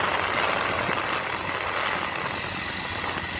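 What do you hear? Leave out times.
Motorcycle riding along a gravel road.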